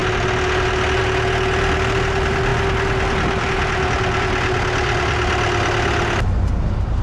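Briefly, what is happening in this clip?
Motor vehicle running with a steady engine hum and road noise.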